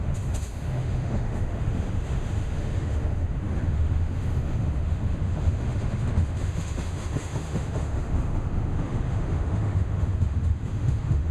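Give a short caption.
Double-stack intermodal container well cars rolling past: a steady low rumble of steel wheels on rail with a rapid clicking of wheels over the rail joints.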